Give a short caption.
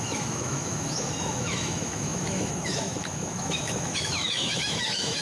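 Birds chirping over a steady high-pitched insect drone.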